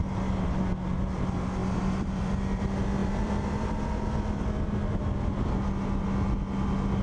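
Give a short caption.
Kawasaki Zephyr's air-cooled inline-four engine running at steady cruising revs while riding, under heavy wind and road noise.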